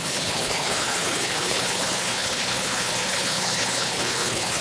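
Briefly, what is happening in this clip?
Subaru Impreza WRX STI's turbocharged flat-four (boxer) engine being revved with the car parked.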